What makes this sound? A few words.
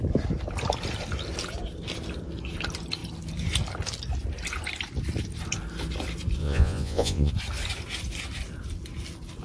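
water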